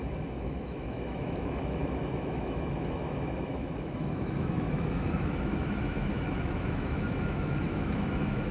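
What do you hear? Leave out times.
Airbus A321 jet engines heard from inside the cabin beside the wing, spooling up for takeoff.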